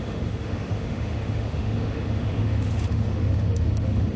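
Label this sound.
traffic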